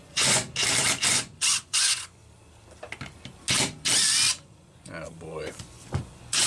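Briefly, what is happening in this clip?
Cordless DeWalt drill-driver running in short bursts to back screws out of a chainsaw's housing.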